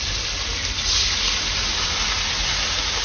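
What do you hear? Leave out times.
Chicken wings sizzling steadily in a steel wok.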